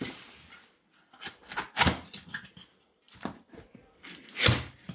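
Cardboard box being opened by hand: its lid and flaps rub and knock in a string of short scrapes and thuds, with a sharp knock about two seconds in and the loudest thud near the end.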